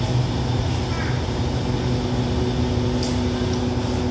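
Passenger train standing at the platform with its machinery running: a steady low mechanical hum with a fixed pitched tone. A brief sharp high noise cuts in a little past the middle.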